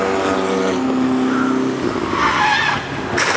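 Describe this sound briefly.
Racing car engines running hard, their pitch rising and falling with the revs.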